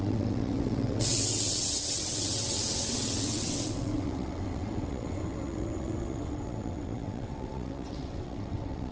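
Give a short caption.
MTR East Rail Line MLR (Metro-Cammell) electric train at a platform.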